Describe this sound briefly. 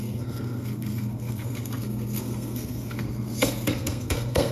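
Hands seasoning a raw turkey breast with dry rub.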